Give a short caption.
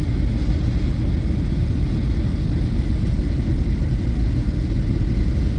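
Jet airliner cabin noise heard from a window seat: a steady deep rumble of the engines and rushing air.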